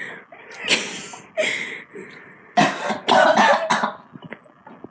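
A person coughing in several short bursts, the loudest and longest fit about three seconds in, set off by sour Warheads candy in the mouth.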